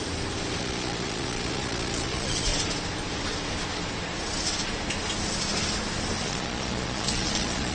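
Inside a route bus under way: the diesel engine drones steadily under road and tyre noise. About halfway through, the engine note changes pitch.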